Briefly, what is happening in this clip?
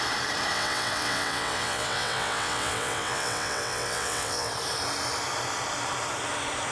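SuperFlow SF-1020 flow bench fans running, pulling a steady, loud rush of air through the exhaust port of a 12-valve Cummins cylinder head.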